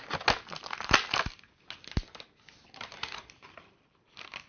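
Thin clear plastic figure tray crinkling and clicking in the hands as an action figure and its backpack are worked out of it: irregular crackles and sharp clicks, with a brief lull about four seconds in.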